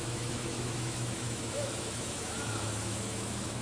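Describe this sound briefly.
Large forklift's engine running steadily with a constant low hum.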